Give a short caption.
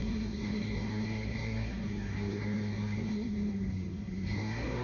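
Jeep Wrangler TJ's engine running hard under throttle on a trail climb, holding a steady note.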